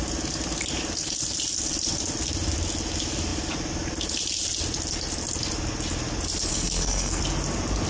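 Fuel draining and dripping from a removed fuel pump assembly onto a concrete floor, splashing in short spells over a steady low hum.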